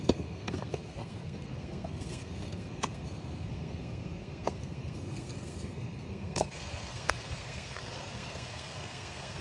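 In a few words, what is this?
tongs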